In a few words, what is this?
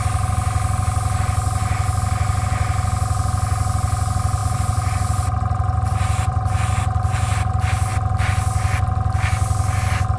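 airbrush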